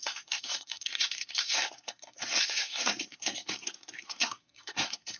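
Foil trading-card pack wrapper crinkling and tearing as it is pulled open and the cards are handled, in quick irregular crackles, with a longer stretch of crinkling near the end.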